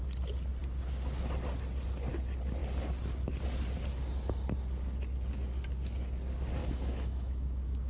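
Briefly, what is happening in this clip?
Wind rumbling on the microphone over water, with scattered light clicks and knocks from handling.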